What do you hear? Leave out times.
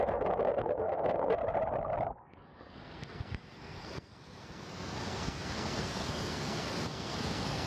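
Water pouring over a low dam spillway waterfall into churning white water: a loud, steady rushing roar.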